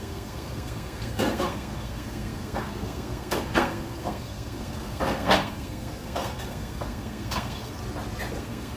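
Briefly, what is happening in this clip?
Metal spatula knocking and scraping in a wok.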